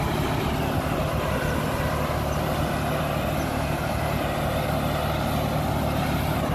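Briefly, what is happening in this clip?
Kubota Neostar B2441 24 HP diesel tractor running steadily while its air-blast sprayer's fan blows spray mist: a steady engine drone under a broad rush of air.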